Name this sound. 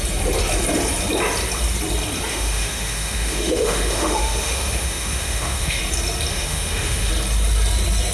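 water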